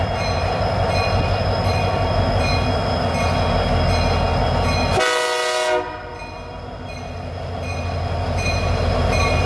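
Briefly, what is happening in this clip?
Union Pacific SD70M EMD diesel locomotives passing with a freight train: engines running and wheels rolling, with a steady rumble. The lead unit sounds its multi-note air horn.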